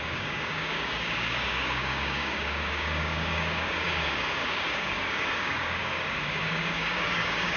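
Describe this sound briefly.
Steady rain hiss.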